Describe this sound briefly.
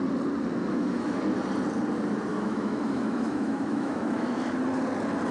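A pack of V8 stock car engines running together, loud and continuous, their pitch rising and falling in slow sweeps as the cars accelerate and lift around the oval.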